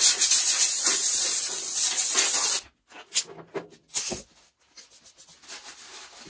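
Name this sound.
spray gun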